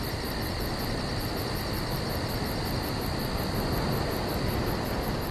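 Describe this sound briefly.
Night-time outdoor ambience: crickets chirping in a steady high trill.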